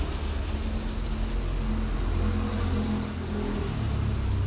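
Steady hiss of falling rain with a motor vehicle's engine hum running underneath; the hum drops lower in pitch near the end.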